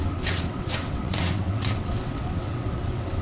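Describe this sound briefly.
A deck of cards being shuffled by hand, faint and soft.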